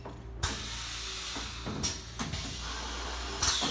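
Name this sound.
screen printer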